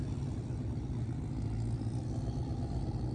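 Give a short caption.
Pickup truck engines running at low speed, a steady low engine rumble that holds even throughout.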